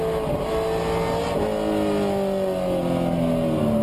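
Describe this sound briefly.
In-car sound of a 1960s Ford Mustang race car's engine at racing pace, its revs repeatedly climbing through the gears and falling back.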